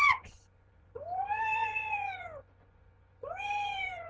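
Drawn-out meows: a short, loud high-pitched one right at the start, then two long ones, each rising and then falling in pitch, the second still going at the end.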